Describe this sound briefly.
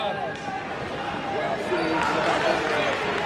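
Echoing gym full of overlapping voices from coaches and spectators around several wrestling mats, with occasional thumps. Short referee whistle blasts sound several times.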